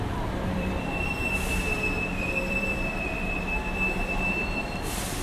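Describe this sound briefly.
Electric train pulling out of the station, its wheels squealing on the rails over a steady low rumble.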